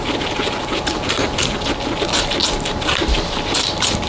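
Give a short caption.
Guinea pigs biting and chewing a slice of watermelon close up: irregular sharp crunching clicks of bites into the fruit.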